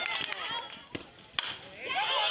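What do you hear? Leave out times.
Spectators and players yelling and cheering over one another as runners advance in a softball game.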